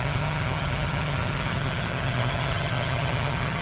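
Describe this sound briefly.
John Deere 420 garden tractor's twin-cylinder engine running at a steady speed as the tractor moves slowly.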